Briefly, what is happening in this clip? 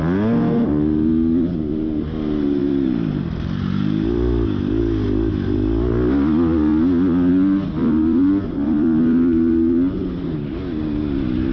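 Motocross dirt bike engine being ridden hard, revving up and backing off over and over.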